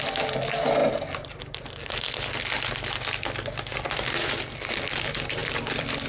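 Plastic mailer bag crinkling and rustling as it is handled and opened, in irregular spurts that are loudest about two and a half and four and a half seconds in.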